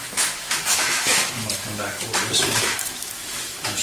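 Low, indistinct talk with short scraping and rustling knocks as rope lashings and birch poles are handled and worked tight.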